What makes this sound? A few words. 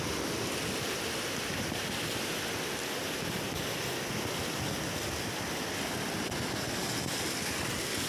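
ocean waves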